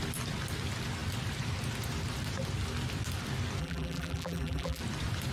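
Steady faint hiss with a few light ticks as a pen writes on paper.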